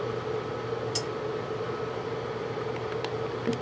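Steady room hum and hiss with a faint, even tone, broken by a few light clicks about a second in and again near the end.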